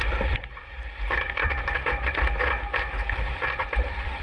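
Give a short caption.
Road bike rattling and crunching over rough dirt and packed icy snow, heard through the bike-mounted camera.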